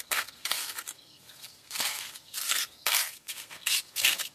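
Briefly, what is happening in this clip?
Mason's trowel scraping, spreading and tapping wet sandy mortar onto a stone pillar: a long run of irregular scrapes and taps of metal on grit and stone.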